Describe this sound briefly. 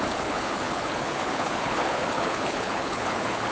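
Heavy downpour of thunderstorm rain pelting a flooded street, a steady dense hiss.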